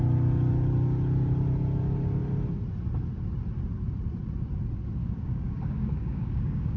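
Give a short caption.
Dodge Charger Scat Pack's 6.4-litre HEMI V8 pulling under hard acceleration at highway speed, heard from inside the cabin, its note climbing steadily.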